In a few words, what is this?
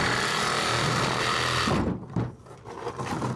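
power saw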